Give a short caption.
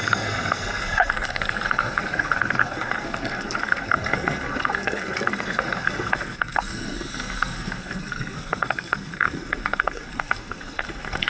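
Underwater sound through a diving camera's housing.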